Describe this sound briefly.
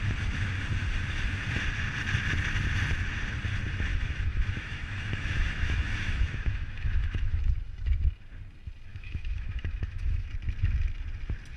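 Specialized Stumpjumper mountain bike rolling fast down a loose gravel trail: tyre noise on the gravel, wind on the microphone and rattling over bumps.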